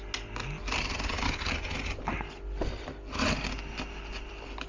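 Cardboard being cut by hand: a run of short, irregular scraping cuts.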